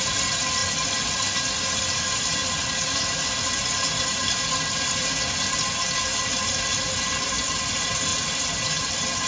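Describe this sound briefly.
Chicken pieces sizzling in olive oil under the lid of a covered frying pan, a steady hiss as the chicken cooks and browns, with a faint steady hum beneath it.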